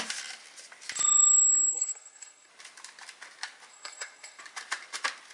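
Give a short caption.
Scattered clicks, knocks and rustling of small parts being handled.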